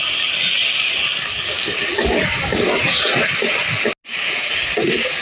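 Spice paste with chopped tomato frying in oil in a metal kadai, a steady sizzle, with a steel spatula stirring and scraping against the pan from about one and a half seconds in.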